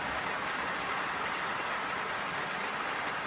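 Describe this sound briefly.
Steady rain falling, an even hiss of many drops.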